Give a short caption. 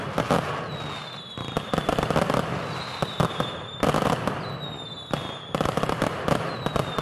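Consumer fireworks going off in a finale: a fast, continuous run of bangs and crackles.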